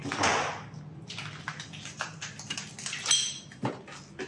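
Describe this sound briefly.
Footsteps crunching over broken glass and rubble.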